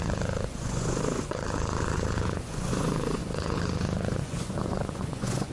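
A domestic cat purring in a steady rhythm, each in-and-out breath lasting about a second, fading away near the end.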